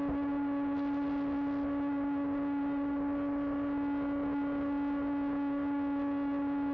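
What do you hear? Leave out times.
Electric whine of a small RC jet boat's 3800 kV brushless outrunner motor driving a 20 mm jet drive.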